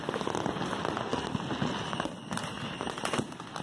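New Year's fireworks and firecrackers going off all around: an irregular run of sharp pops and cracks over a constant crackle, with a few louder bangs.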